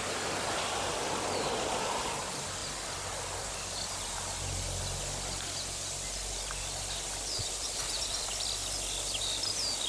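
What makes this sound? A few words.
songbird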